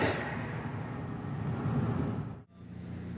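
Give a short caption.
Amtrak passenger train passing at speed, a loud rumble with a rapid rhythmic clatter of coach wheels over the rail joints.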